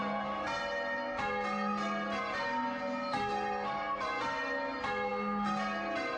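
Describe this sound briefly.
A ring of six church bells, tenor 9 cwt in A♭, rung full-circle in change ringing and heard close up from inside the bell chamber.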